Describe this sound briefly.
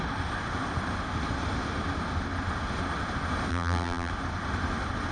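Motorcycle engine running steadily at road speed, with wind rushing over the camera's microphone.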